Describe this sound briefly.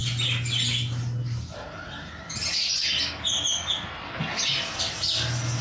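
Cockatiel chirping: a long run of short, high chirps, some coming in quick clusters.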